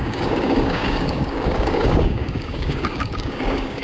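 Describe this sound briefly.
Mountain bike riding a dirt downhill trail: wind buffeting the microphone over a steady rumble of tyres and frame, with scattered knocks from bumps.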